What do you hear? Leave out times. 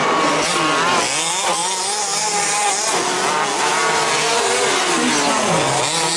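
Several 2WD radio-controlled racing buggies running together, their motors whining and gliding up and down in pitch again and again as they accelerate and brake around the track.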